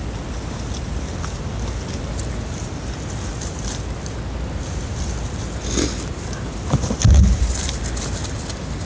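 Scattered rustling of dry leaves and grass as a coachwhip snake is pulled through the litter by its tail and lifted, with a single loud thump about six and a half seconds in.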